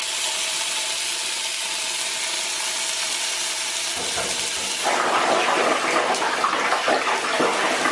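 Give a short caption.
Porterhouse steaks sizzling steadily in an electric frying pan.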